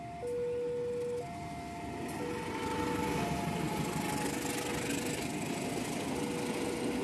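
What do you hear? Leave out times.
Level-crossing warning alarm sounding an alternating two-note tone over and over.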